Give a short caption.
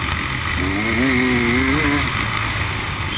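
Enduro dirt bike engine revving up and down as it is ridden along a sandy trail, its pitch rising and falling again and again with throttle and gear changes, over steady wind and riding noise on the microphone.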